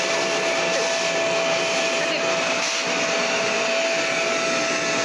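Kent Vortex 15-litre, 600-watt wet-and-dry vacuum cleaner running steadily while it sucks cobwebs from a ceiling corner: an even rush of air with a constant whine.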